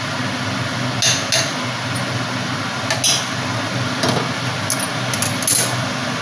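Light metallic clinks of a steel tea saucepan, strainer and pan tongs knocking against cups, the gas hob's grate and the counter, about seven clinks, the loudest about one and five and a half seconds in. Under them the steady low hum of the running kitchen chimney fan.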